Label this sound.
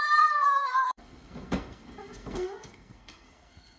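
child voice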